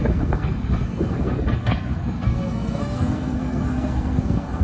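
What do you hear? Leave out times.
Link-Belt 160X3 tracked excavator's diesel engine running under load, with hydraulic whine as the arm and bucket move.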